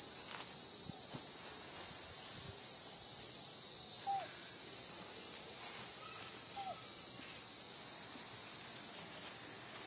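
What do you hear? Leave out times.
Steady high-pitched chorus of insects.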